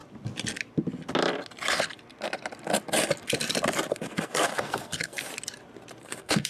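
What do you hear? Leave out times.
A sealed cardboard shipping case being opened by hand: a busy run of scrapes, rips and knocks as the packing tape is torn and the cardboard and the boxes inside are handled.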